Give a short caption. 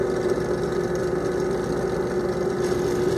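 Benchtop drill press running with a steady hum, boring bolt holes through a wooden side piece.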